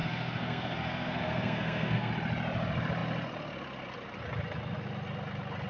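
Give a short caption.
John Deere 5045D tractor's three-cylinder diesel engine running under load as the cage-wheeled tractor works through a flooded, muddy paddy field.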